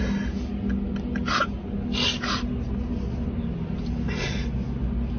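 A man crying: several sharp sniffs and breathy sobbing gasps over the steady low hum of a car cabin.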